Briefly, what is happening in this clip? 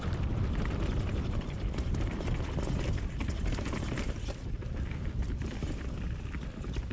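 Mountain bike riding fast down a dirt flow trail: a steady rush of tyre noise, with the chain and frame rattling and knocking over bumps.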